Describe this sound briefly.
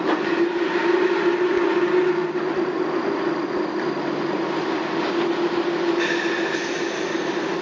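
A tugboat under way: a steady engine drone with churning stern wash.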